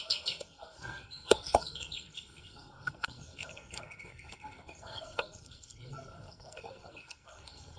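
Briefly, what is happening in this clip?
Sharp metal clinks and taps of a wrench and parts on a small engine's cylinder head as the valves are set and the rocker cover is fitted.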